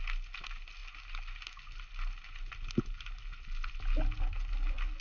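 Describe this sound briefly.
Underwater sound picked up by a camera in a waterproof housing: a steady watery rush and gurgling over a low rumble, dotted with many small clicks.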